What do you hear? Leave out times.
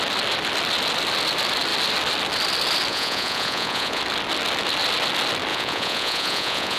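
Steady rush of wind on a motorcycle-mounted action camera's microphone, mixed with the noise of the moving motorcycle and its tyres on the road.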